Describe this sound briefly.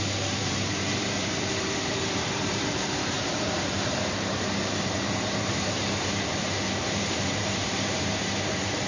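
Plastic washing and recycling line running: a steady electric motor hum under a loud, even rush of air from the centrifugal blower and its conveying duct.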